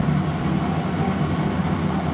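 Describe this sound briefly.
A steady low hum of room machinery, with a few faint, short, high chirps from the parrots.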